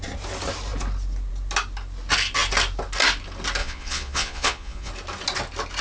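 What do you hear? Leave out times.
Clicks and crinkles of a clear plastic blister pack being handled as a small crankbait lure is pushed back into it.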